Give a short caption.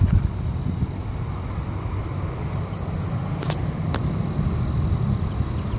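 Steady high-pitched chorus of field insects, such as crickets, trilling without a break, over a low rumble and a few faint clicks.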